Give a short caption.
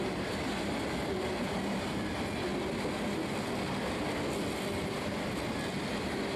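Autorack freight cars rolling past, a steady rumble and clatter of steel wheels on rail. Now and then there is a brief high squeal from the wheels.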